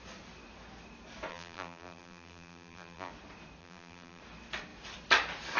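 Handling noises: a few soft clicks and knocks, then a sharp knock about five seconds in, followed by about a second of rustling.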